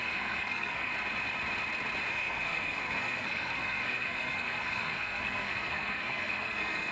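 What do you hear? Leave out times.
Single-cylinder engine of a junior champ kart running hard under race load on a dirt oval, heard up close from on board, holding a steady, high-pitched note.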